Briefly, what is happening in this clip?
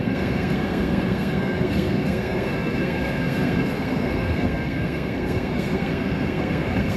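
Berlin U-Bahn train running through a tunnel, heard from an open-top car: a steady loud rumble with a high whine of several steady tones.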